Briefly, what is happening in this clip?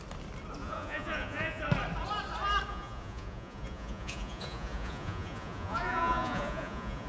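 Players shouting and calling to each other on a football pitch.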